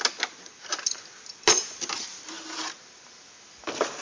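Tools and cases being handled in a metal tool roll cart: scattered clicks and clinks, a sharper knock a little under two seconds in, and a clatter near the end.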